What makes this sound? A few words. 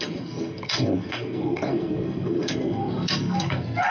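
rooster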